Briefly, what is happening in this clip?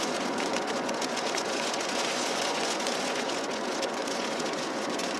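Rain hitting a moving car's windshield and roof, a steady dense ticking heard from inside the cabin over the hiss of tyres on the wet road.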